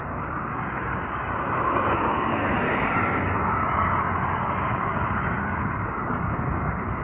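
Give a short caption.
Road traffic going by.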